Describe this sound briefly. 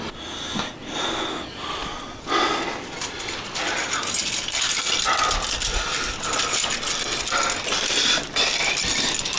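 A person breathing hard with wheezy gasps.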